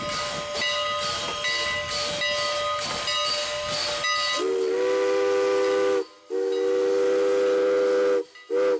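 Strasburg Rail Road #89 steam locomotive working past with its exhaust chuffing about twice a second over a steady hiss. About halfway through, its chime whistle sounds several notes together in two long blasts and a short one: the opening of the long-long-short-long grade-crossing signal.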